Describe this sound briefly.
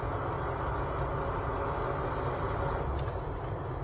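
Steady drone of a car's engine and tyres on the road, heard from inside the moving car, with a broad rush of road and wind noise.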